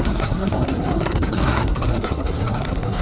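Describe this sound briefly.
Wind buffeting the microphone on a moving rider's camera: a loud, steady low rumble with scattered short knocks throughout.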